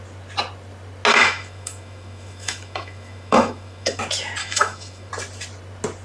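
Hands working double-sided tape and a clear plastic window-paper sheet on a table: two short sharp crackles, one about a second in and one past the middle, with lighter rustles and clicks near the end.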